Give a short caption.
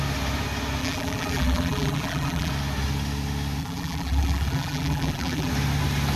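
Diesel engine of heavy earthmoving equipment running steadily.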